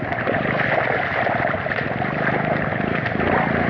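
Small motorcycle engine running as it rides through floodwater, with water splashing and rushing around the wheels.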